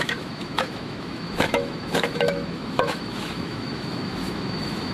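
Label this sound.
knocks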